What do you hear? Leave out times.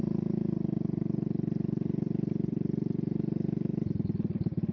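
Small motorcycle engine running steadily at riding speed, heard up close from the bike being ridden; its pitch dips briefly and picks up again several times.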